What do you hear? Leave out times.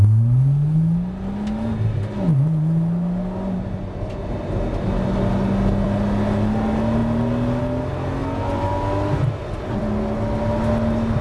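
2004 Porsche 986 Boxster S race car's flat-six engine, heard from inside the cockpit, pulling away and accelerating through the gears.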